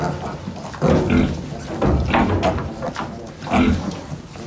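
Pigs grunting: a handful of short, separate grunts, the loudest a little past halfway.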